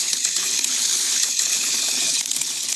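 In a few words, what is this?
toy train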